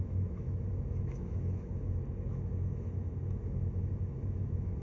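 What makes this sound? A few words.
machinery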